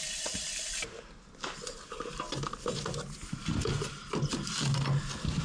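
Gloved hands screwing a filter onto a mini digger's diesel engine by hand: scattered rubbing and scraping with small clicks and a few light knocks. A steady hiss cuts off about a second in.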